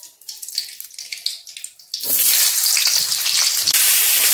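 Mustard oil crackling faintly as it heats in a kadai, then, about two seconds in, a sudden loud, steady sizzle as potatoes go into the hot oil and fry.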